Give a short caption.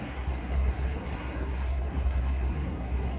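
Light rain falling as a steady hiss.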